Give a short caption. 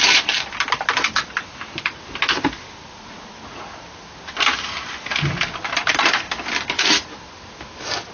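Pages of a Lighthouse 64-page stamp stockbook turned by hand: rustling and crinkling of the stiff pages and their translucent interleaving sheets, with small clicks and taps, in irregular bursts separated by short quiet gaps.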